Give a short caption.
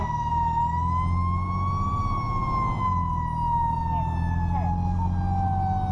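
Federal Q mechanical siren on a 2003 Pierce Dash fire truck wailing up and down.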